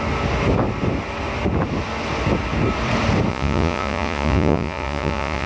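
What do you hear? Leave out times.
Running sound inside a Seibu 2000 series electric train car moving at speed: a steady rumble of wheels on rail with a few constant hum tones, broken by frequent short knocks.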